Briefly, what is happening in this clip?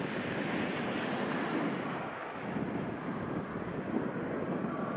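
Aircraft engine noise across an airfield.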